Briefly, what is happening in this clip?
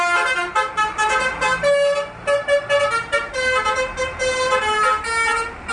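Diesel bus engine running steadily.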